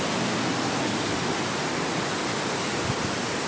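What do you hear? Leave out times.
Waterfall: a steady, loud rush of falling water spread evenly from low to very high pitches.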